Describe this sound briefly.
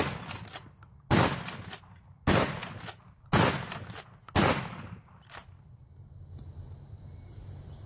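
12-gauge shotgun firing buckshot.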